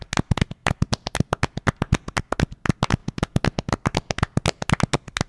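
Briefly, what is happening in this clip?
Body percussion: rapid, dense hand claps, with a few heavier, louder hits mixed in that fit foot stomps.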